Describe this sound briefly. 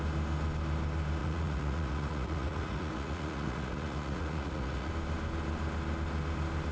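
Kubota L1-452 tractor's diesel engine running at a steady speed on board while driving a Trimax Pro-Cut S4 mower cutting grass: a constant low hum that does not change.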